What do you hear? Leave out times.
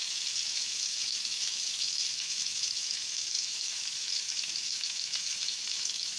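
Chilli-coated dried fish pieces shallow-frying in hot oil in a non-stick pan, making a steady sizzle dotted with small crackles.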